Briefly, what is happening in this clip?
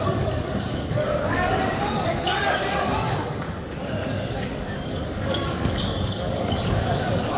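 A basketball being dribbled on the gym floor during live play, bouncing repeatedly, mixed with players' and spectators' shouts in a large indoor gym.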